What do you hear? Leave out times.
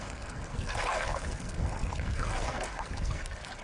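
Small lake waves lapping.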